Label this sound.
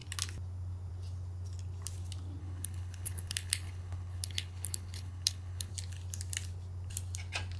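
plastic bag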